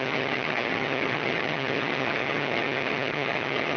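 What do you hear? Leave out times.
Steady hiss with a low hum, the sound of indoor ventilation or air conditioning running.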